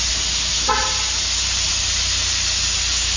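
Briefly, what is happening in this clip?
King fish frying in hot oil, a steady sizzle that holds even throughout, over a low hum.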